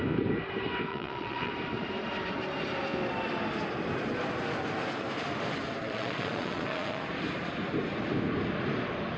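Rolls-Royce Trent 1000 turbofans of a Scoot Boeing 787 Dreamliner at takeoff power, climbing out low overhead: a steady loud jet roar with whining tones that slowly fall in pitch as the aircraft passes.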